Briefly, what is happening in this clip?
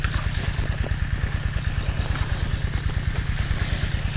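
A small engine running steadily with a faint, even low putter. A few light clicks and rustles sound over it.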